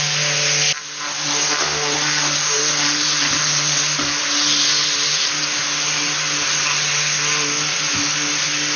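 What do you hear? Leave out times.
A hand scraper clicks and scrapes against dried spray foam on a window frame.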